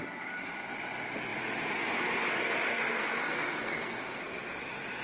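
Heavy diesel lorries driving past one after another, the engine and road noise swelling as each goes by and loudest about halfway through.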